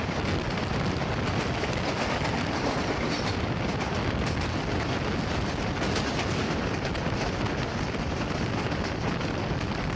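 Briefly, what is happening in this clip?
Steady, loud wind rush on the microphone over the running rumble of a passenger train at speed, heard from an open window of the coach.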